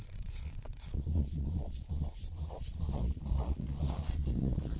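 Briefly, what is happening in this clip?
Hand ice auger drilling a hole through lake ice.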